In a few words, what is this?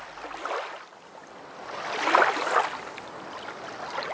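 ocean waves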